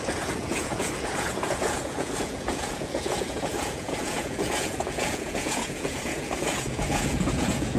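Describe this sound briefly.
Passenger train rolling along the track, heard from an open-air car.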